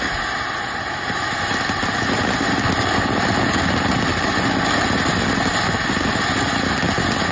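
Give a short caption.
TNT Global Lights firework fountain burning: a steady rushing hiss from its spray of sparks and flame.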